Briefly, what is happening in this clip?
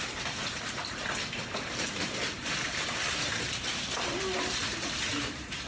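Steady hiss with scattered light knocks and clicks as items are handled and taken from pantry shelves.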